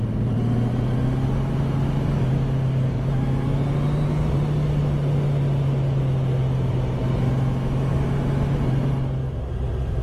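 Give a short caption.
Kawasaki Z1000SX's inline-four engine running at steady cruising revs, its note rising and falling gently a few times as the throttle changes, over constant wind and road noise.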